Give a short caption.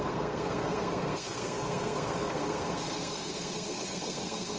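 Nishitetsu 5000 series resistor-controlled electric train pulling out of a station, its motors and wheels running as it accelerates.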